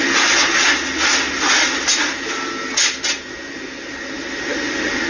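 Steady hum and hiss of a fast-food kitchen's fryer station and exhaust hood. Over it comes a quick run of short, sharp clicks and clatters in the first three and a half seconds.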